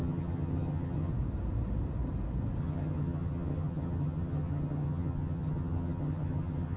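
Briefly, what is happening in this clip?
Car driving at a steady speed: an even low rumble of engine and tyre noise.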